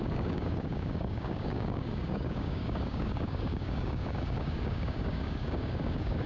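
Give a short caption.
Steady, loud wind rush buffeting the microphone of a motorcycle under way, with the engine and road noise mixed in underneath.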